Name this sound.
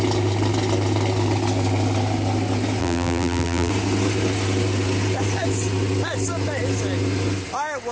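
car engine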